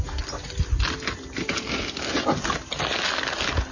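Plastic mailer bag crinkling and rustling as it is handled, with a few scattered light knocks.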